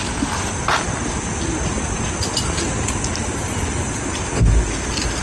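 Camping gear being handled: a few sharp clicks and knocks, and one dull thump about four and a half seconds in, over faint steady insect chirping.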